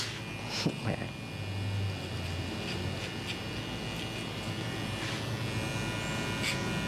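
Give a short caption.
Andis electric hair clipper running steadily with a thin hum while it cuts clipper-over-comb up the nape to blend a fade, with scattered short clicks as the comb and blade work through the hair.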